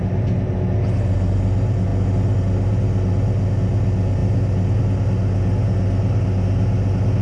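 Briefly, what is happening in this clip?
Crane truck engine running steadily, powering the knuckleboom crane's hydraulics, with a strong low hum throughout.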